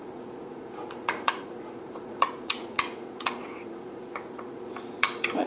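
Metal spoon clinking and scraping against a ceramic bowl while stirring soft food: about a dozen irregular, sharp clicks. A faint steady hum runs underneath.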